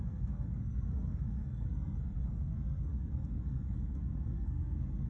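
Airliner cabin noise during the takeoff roll: a steady, loud, low rumble of the engines at takeoff power and the wheels running on the runway, heard from inside the cabin.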